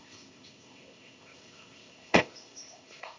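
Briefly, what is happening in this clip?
Sharp knocks.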